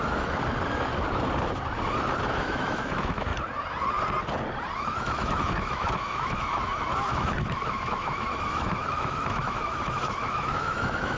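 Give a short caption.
Radio-controlled car's motor and drivetrain whining as it drives, the pitch rising and dipping with the throttle, over steady rough tyre noise on gravel.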